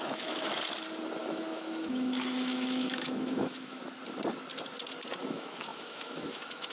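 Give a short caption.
Roll-out van awning being worked by hand.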